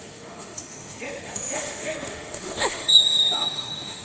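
Wrestlers scuffling on the mat, with a knock as they go down. About three seconds in comes a loud, steady referee's whistle blast, the loudest sound.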